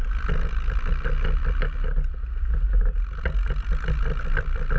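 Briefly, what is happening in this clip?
A 1971 Thiokol snowcat's engine running as it drives over snow, heard close up from its hood.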